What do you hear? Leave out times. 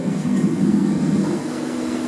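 Electric guitar notes left ringing through the amplifier: a low, steady sustained drone with no strumming or beat.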